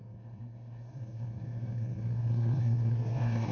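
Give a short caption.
Diesel locomotive engine hum growing louder as a Pakistan Railways express approaches.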